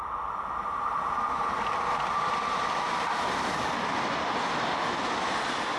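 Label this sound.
train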